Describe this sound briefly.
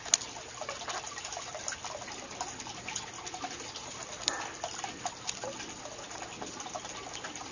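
Green jays pecking seed off a log.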